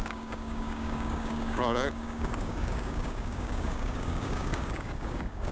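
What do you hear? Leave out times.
Motorcycle engine running as the bike pulls out and rides along the road, with heavy wind buffeting on the microphone.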